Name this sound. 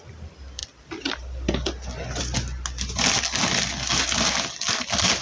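soil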